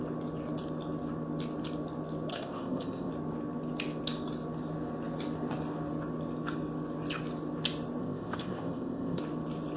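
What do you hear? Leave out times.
Close-up eating sounds of a mukbang: chewing and wet mouth clicks, with a fork now and then clicking on a plate. A steady low hum runs underneath.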